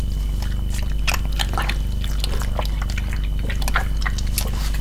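Pug chewing a small piece of dry saucisson, an irregular run of short wet clicks and smacks.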